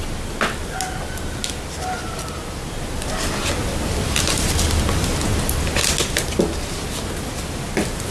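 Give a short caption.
Scissors snipping through a sheet of EVA craft foam, with scattered sharp clicks and the handling of cardboard milk cartons.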